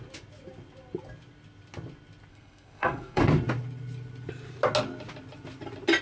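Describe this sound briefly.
Kitchen clatter of pots and utensils being handled and set down on a counter.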